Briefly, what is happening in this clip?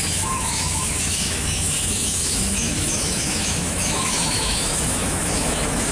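Steady background hiss with a low hum, broken by three faint short high chirps.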